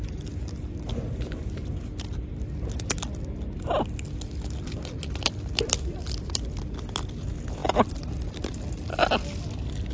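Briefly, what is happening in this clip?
Blue-and-gold macaws cracking almond and walnut shells with their beaks and chewing the nuts: scattered sharp cracks and crunches.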